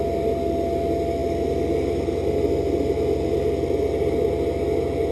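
6040 CNC router running, its 1500 W water-cooled spindle giving a steady whine over a dense mechanical hum.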